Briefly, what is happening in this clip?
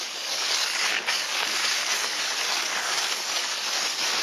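Dog sledge runners hissing and scraping steadily over snow as the team pulls it along, with a few sharp knocks and rattles from the sledge frame as it jolts.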